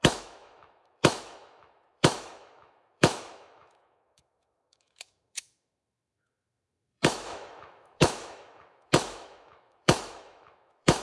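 Beretta 92X Performance 9 mm pistol fired in steady slow strings, about one shot a second, each crack followed by a short echo: four shots, a pause with two sharp clicks as the pistol is handled, then five more shots.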